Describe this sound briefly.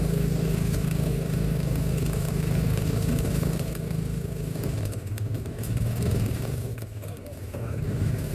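Golf cart motor running as the cart drives along a trail, its pitch rising as it picks up speed and dipping briefly a few times as it eases off.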